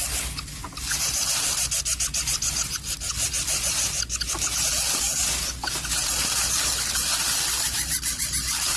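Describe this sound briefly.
Dry grass and reed stems rustling and scraping as an adult lesser coucal pushes through them to its nest, over a steady hiss.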